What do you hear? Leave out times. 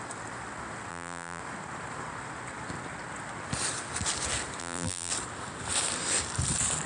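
Footsteps on dry leaf litter and twigs.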